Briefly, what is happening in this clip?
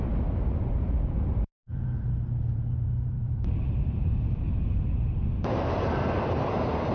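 Running noise of an N700-series Shinkansen heard from inside the passenger car: a steady low rumble with rushing noise. It comes in short clips joined by abrupt cuts.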